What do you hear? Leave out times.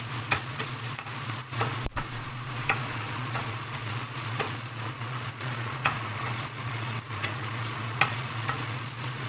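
Garlic, ginger and whole black peppercorns sizzling in hot oil in a stainless steel pan, stirred with a black spatula that scrapes and clicks against the pan.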